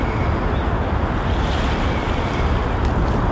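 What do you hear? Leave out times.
Steady low outdoor rumble of wind and distant traffic, with no clear events.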